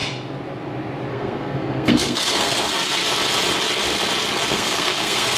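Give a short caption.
Wire-feed (MIG) welder arc on steel.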